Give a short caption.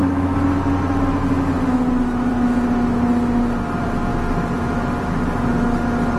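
Volvo BM L70 wheel loader's six-cylinder Cummins diesel engine running under load, heard from inside the cab.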